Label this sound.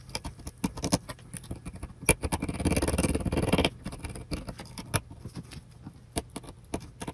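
scraping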